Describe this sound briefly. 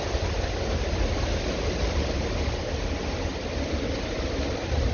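Derecho winds and driving rain: a steady, loud rush of wind and rain with heavy wind rumble on the microphone.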